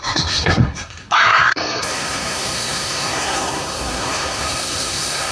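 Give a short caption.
Stick vacuum cleaner running steadily, an even rushing noise with a faint high whine.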